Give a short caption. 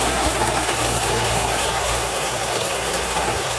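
New Holland T5060 tractor's diesel engine working under load as it pulls a Kverneland 6716 round baler, growing steadily fainter as the rig moves away across the field.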